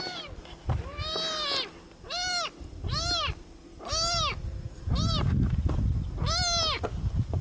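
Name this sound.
kitten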